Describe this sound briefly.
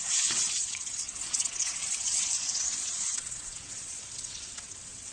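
Fritter (vada) batter frying in a kadai of hot oil.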